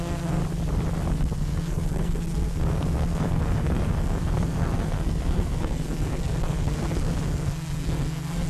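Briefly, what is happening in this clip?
Multirotor drone's motors and propellers buzzing steadily at close range, recorded by the camera it carries, with wind noise on the microphone.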